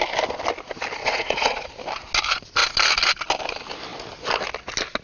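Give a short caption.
Close rustling and crinkling handling sounds with scattered sharp clicks and taps, as a flint, a steel fire striker and tinder fungus are handled.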